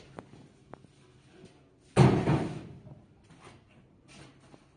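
A single heavy bang or slam about two seconds in, fading over about half a second. Two faint clicks come before it and a few light knocks after.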